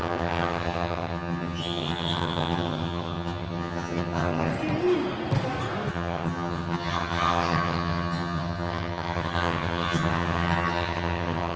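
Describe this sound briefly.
Volleyball play in a large indoor sports hall.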